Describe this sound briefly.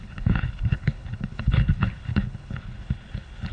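Wind buffeting the camera microphone in flight under a paraglider: an uneven, gusting rumble that surges and fades, with sharp crackles as the air hits the mic.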